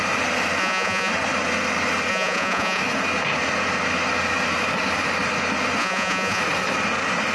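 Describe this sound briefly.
Hyundai 220LC crawler excavator's diesel engine running steadily while it digs, with a few short knocks.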